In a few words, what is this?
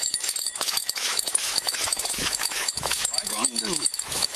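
rustling vegetation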